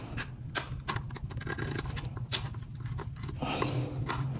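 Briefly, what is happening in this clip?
A small screwdriver clicks and scrapes against the rusty metal adjuster hardware of a 1985 Chevrolet S-10 headlight bucket as it is taken apart, in scattered light taps with a few sharper clicks. A low steady hum runs underneath.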